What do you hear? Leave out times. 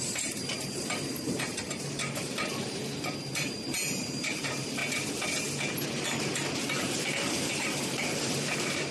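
Electric welding arc crackling and sizzling steadily, with irregular sharper pops throughout.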